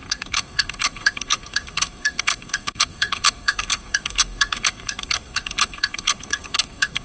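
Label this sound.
clock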